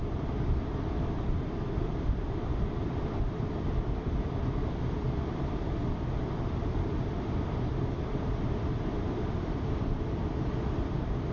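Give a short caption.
Steady low rumble of a river cruise ship under way, with wind on the microphone.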